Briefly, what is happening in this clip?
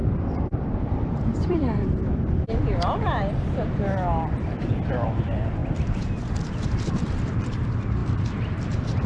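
Wind and handling rumble on a dog-mounted action camera as the dog runs across grass.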